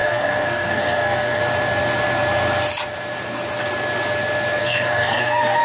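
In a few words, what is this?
bird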